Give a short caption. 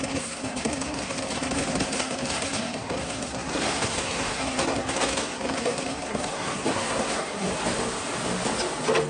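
Motor-driven rod-straightening machine running, with steel rod rattling and clattering through it in a steady mechanical racket.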